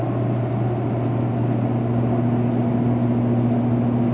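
Steady low hum with an even hiss over it: constant background machine or electrical noise, with no ticks or knocks.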